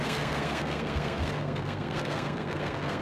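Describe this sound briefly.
Wind rushing hard over the microphone of a moving motorcycle, over a steady low engine drone.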